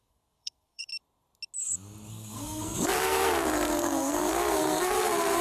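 A few short beeps, then the Vortex 285 FPV racing quadcopter's brushless motors spin up with a rising whine about one and a half seconds in and run loud at high throttle, the pitch wavering up and down as the throttle changes, heard from the onboard camera.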